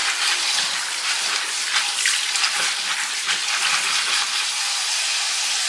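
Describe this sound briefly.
Kitchen tap running into a sink in spells.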